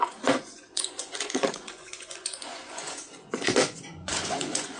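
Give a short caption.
Router packaging being handled, rustling and crinkling.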